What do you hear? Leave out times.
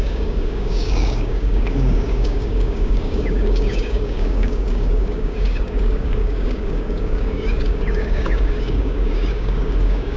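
Wind rushing over the camera microphone and the rumble of a bicycle rolling along a paved path, loud and steady, with scattered short clicks and rattles.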